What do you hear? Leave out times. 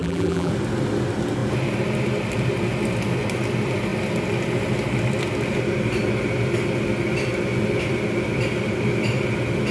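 A spatula scrapes and taps against a non-stick frying pan as pasta and vegetables are stirred, giving scattered sharp clicks over a steady low hum.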